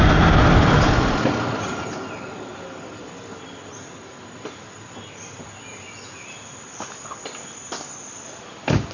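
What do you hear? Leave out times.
Land Rover Discovery 4 driving on a country road, heard from inside the cabin.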